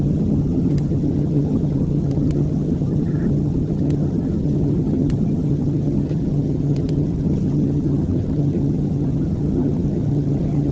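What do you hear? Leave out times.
Steady cabin noise inside a Boeing 767-300 on descent: a low, even rumble of engines and airflow heard from a window seat over the wing.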